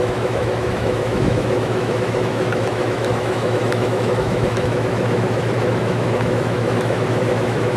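Steady low mechanical hum over an even hiss, with a few faint ticks.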